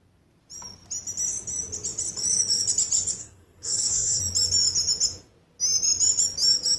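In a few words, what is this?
cowbird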